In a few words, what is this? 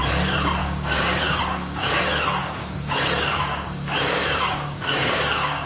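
paint sprayer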